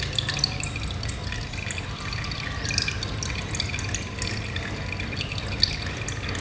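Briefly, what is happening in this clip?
Water from a DIY plastic-bottle waterfall filter dripping and trickling through its holes into the aquarium below: a steady patter of many small drips and splashes.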